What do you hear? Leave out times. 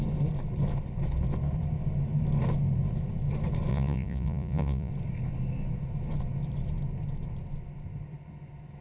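Rally car engine heard from inside the cabin, driven hard on a snowy stage: the revs rise and fall repeatedly with gear changes, with a few sharp knocks along the way.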